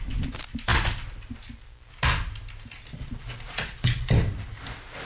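Scattered knocks, thumps and clicks of someone moving about and handling objects, about half a dozen spread over a few seconds, the loudest a little past three and a half seconds in.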